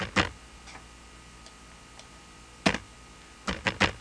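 Scattered keystrokes on a computer keyboard: two quick taps at the start, a single one about three seconds in, and a quick run of four near the end.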